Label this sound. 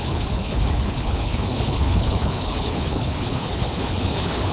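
ocean waves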